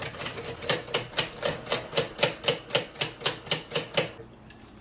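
Rotary telephone dial clicking as it is turned and spins back, a quick, even run of clicks that stops about four seconds in.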